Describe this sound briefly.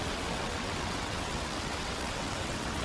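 Mountain waterfall, water rushing steadily and loudly.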